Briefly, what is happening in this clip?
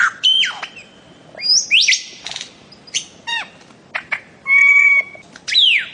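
Bird-of-paradise calling: quick runs of loud, falling whistled notes, mixed with harsh squawks and sharp clicks.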